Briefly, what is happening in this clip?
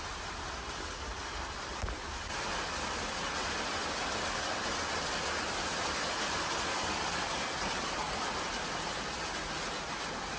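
Domestic cat meowing.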